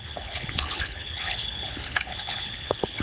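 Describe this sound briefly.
Wet squishing and squelching of bare hands kneading marinated meat with sliced onion and spices in a steel bowl.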